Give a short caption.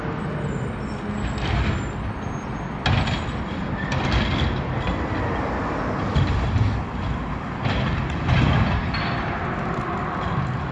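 Automated side-loader garbage truck running while its hydraulic arm grabs a wheeled trash bin and lifts it to dump, a steady engine hum broken by several sharp clanks and knocks.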